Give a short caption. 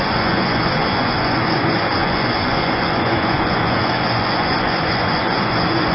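Crickets chirping steadily and faintly in a continuous high trill over a low hiss.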